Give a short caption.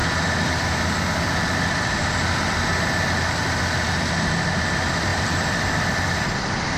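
Diesel engines of large John Deere four-wheel-drive tractors running steadily under load while pushing and packing chopped corn silage with push blades.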